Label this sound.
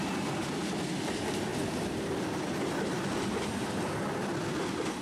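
train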